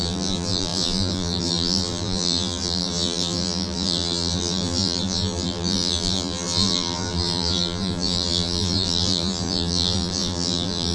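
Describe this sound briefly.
Dawn chorus of many small birds chirping continuously in the trees, a dense, high-pitched chatter with no breaks, over a steady low hum.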